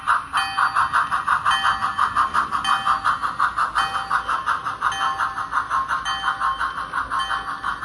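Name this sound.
model train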